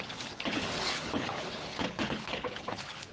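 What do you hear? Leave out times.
Irregular knocks, clatter and rustling as a plastic folding table with metal legs is handled and propped against a metal fence.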